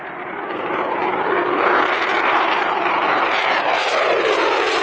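F-22 Raptor's twin turbofan engines on a low pass overhead just after takeoff: steady jet noise that builds over the first two seconds, then stays loud with a falling, sweeping tone as the fighter goes by.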